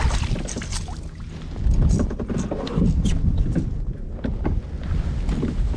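A landing net holding a fish is lifted out of the water and brought over a kayak: scattered knocks, clatter and splashes, the loudest knock about three seconds in, over a low rumble of wind on the microphone.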